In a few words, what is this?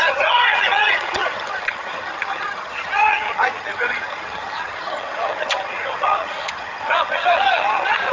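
shouting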